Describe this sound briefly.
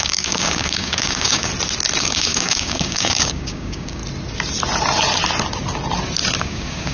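Foil-lined plastic snack wrappers, among them a Nabati wafer packet, crinkling and tearing as they are opened and handled, in irregular bursts of crackling separated by quieter pauses.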